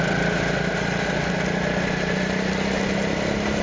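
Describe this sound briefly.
Quarter midget race car's single-cylinder engine running on track, heard from on board just behind the driver, its pitch rising and falling as the throttle comes on and off.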